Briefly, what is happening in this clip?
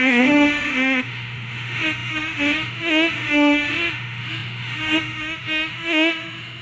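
Mosquitoes whining in a loud, continuous buzz whose pitch wavers constantly.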